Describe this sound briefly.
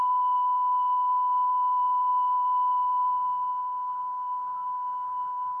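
Steady 1 kHz line-up test tone played with colour bars at the head of a videotape.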